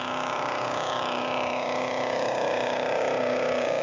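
Formula Offroad hillclimb buggy's engine running hard up a steep dirt slope, its pitch slowly falling as it labours. The car is shifting into a higher gear too early, so the engine bogs and the climb loses momentum.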